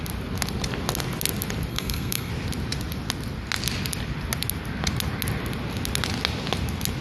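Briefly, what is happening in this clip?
Wood log fire burning, its firewood crackling with irregular sharp pops and snaps over a steady low rumble.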